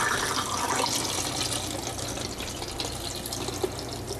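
C-41 bleach-fix (blix) working solution poured from a plastic jug into a film developing tank, a steady liquid pour that grows fainter toward the end.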